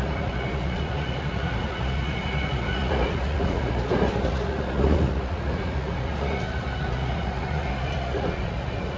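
A BART Legacy Fleet rapid-transit car running on the line, heard from inside the passenger cabin: a steady low rumble of wheels on rail with a faint high whine. A few louder knocks come about three and a half to five and a half seconds in.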